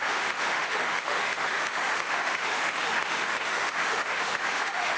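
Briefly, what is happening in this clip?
A large audience applauding, steady and sustained.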